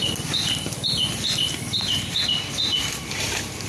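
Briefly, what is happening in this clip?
A steady high insect drone with a few light clicks.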